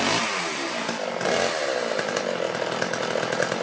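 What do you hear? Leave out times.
Sachs-Dolmar 105 two-stroke chainsaw running just after being pull-started on its first run after restoration. It is revved up and down again and again, dropping back toward idle between blips.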